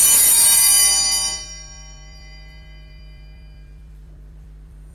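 Altar bells shaken at the elevation of the host during the consecration, signalling the moment of consecration. A bright jingling peal lasts about a second and a half, then its ringing fades away over the next two seconds.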